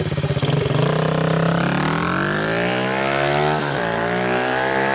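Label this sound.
motorcycle engine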